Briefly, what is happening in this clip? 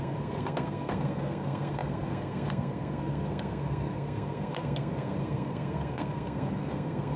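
Steady mechanical hum with a thin high tone in it. Scattered light taps and clicks come from a cardboard toy box being handled and opened.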